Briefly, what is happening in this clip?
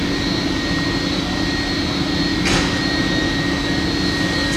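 Boeing 757-200's Rolls-Royce RB211 turbofan engines at idle as the airliner taxies slowly in to the gate: a steady whine of several fixed tones over a low hum.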